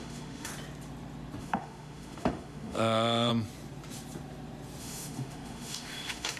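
A cleaver-style kitchen knife knocking against frozen beef ribs and a wooden cutting board: a few sharp knocks, the clearest two about two seconds in. About three seconds in comes a brief voiced hum at a steady pitch, the loudest sound, over a steady low background hum.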